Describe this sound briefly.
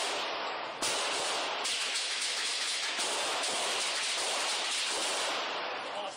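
Handgun shots fired in rapid succession in an indoor shooting range, very loud and echoing, packed so close that the fire runs almost continuously with only a few brief breaks.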